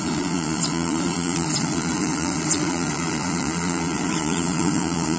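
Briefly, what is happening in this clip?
Engine of a 102 HP GAM tracked combine harvester running steadily as it works through ripe rice, a low drone that grows slowly louder as the machine comes closer.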